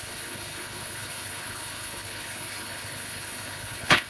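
An air compressor runs steadily with an even drone. Near the end come two sharp clacks about a quarter second apart.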